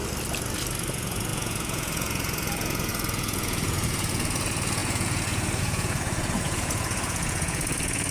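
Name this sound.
boat motor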